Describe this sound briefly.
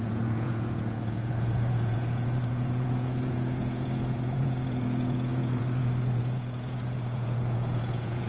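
A vehicle engine idles steadily over a rushing noise.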